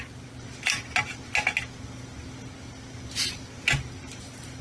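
Short, sharp metallic clicks of needle-nose pliers working a small metal retaining clip onto a toy train coupler. There are about seven clicks, most of them in the first two seconds and two softer ones near the end.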